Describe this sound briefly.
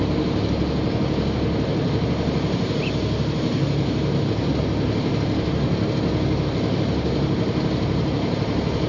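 Khlong Saen Saep canal express boat's diesel engine running hard under way, with rushing water and wind.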